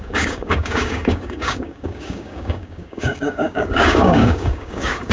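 Footsteps and scuffs on the loose rock floor of a mine tunnel: irregular crunches and scrapes, with a short low voice-like sound, a grunt or murmur, about three and a half seconds in.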